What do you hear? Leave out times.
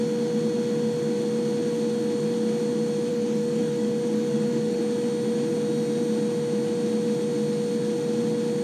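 Upright vacuum cleaner running steadily: a constant motor whine with one strong steady tone over a low rushing noise, picked up at about four feet by a microphone with no booth around it.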